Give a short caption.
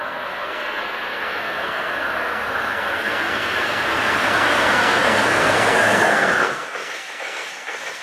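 A high-speed Amtrak train led by a Siemens ACS-64 electric locomotive approaching.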